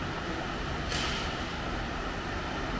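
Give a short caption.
Steady low noise of city road traffic heard from a high window.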